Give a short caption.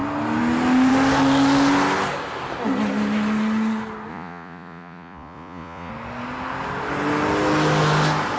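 Porsche 911 (997) flat-six engines accelerating hard past in a run of drive-bys, one after another. Each pull climbs in pitch and drops back at quick upshifts before climbing again.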